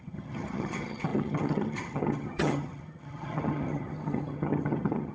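Aerial fireworks shells bursting: two loud booms, about two and a half seconds in and again near the end, with a run of smaller pops and crackles between them.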